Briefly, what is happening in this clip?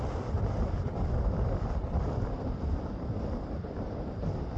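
Strong wind buffeting the microphone.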